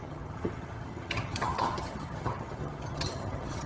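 A few faint clicks and light scrapes of a knife working against a paint cup as wet acrylic paint is scraped off it, mostly about one and a half seconds in, with one more tap near the end.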